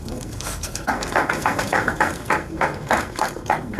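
A few people clapping hands at a steady pace, about three claps a second, beginning about a second in.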